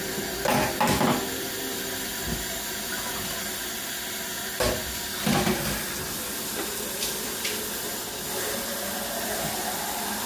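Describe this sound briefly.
Kitchen faucet running water into a container, the tone of the filling rising slowly.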